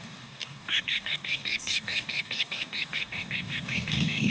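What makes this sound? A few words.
osprey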